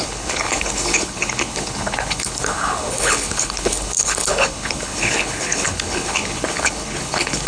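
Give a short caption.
A person biting into and chewing fried khinkali dumplings, with scattered sharp crunches and mouth clicks.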